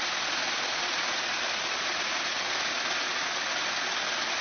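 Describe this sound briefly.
48-spindle tubular cord braiding machine running: a steady, rapid, dense clatter from its bobbin carriers travelling around the track.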